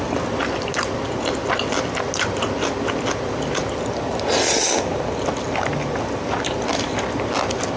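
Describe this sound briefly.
Close-up eating sounds.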